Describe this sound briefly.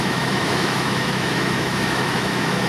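Fire engines' engines and pumps running steadily.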